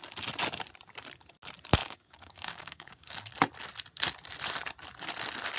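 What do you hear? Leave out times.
Clear plastic wrapping being torn and crinkled by hand as a plastic capsule toy is unwrapped, in two long spells of rustling with a short pause between. A few sharp clicks stand out, from the hard plastic capsule being handled and opened.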